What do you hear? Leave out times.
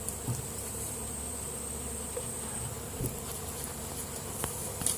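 Disturbed honeybee swarm buzzing steadily.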